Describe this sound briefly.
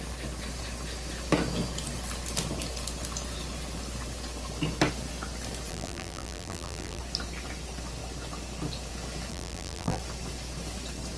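Pakoras deep-frying in hot oil in an iron kadhai, a steady sizzle, with a few sharp clinks of a metal slotted spoon against the pan as the pieces are turned and lifted out.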